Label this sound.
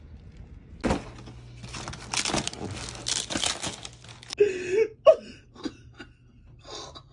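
plastic wrap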